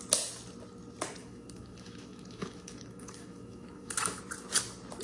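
Eating a seafood boil: plastic-gloved hands pulling apart shellfish, with quiet chewing and scattered small clicks and crackles, and one louder burst near the end.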